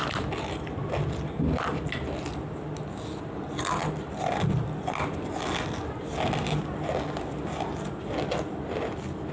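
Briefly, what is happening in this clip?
Banslochan (tabasheer, bamboo silica), soft soaked small pieces mixed with big dry ones, being bitten and chewed.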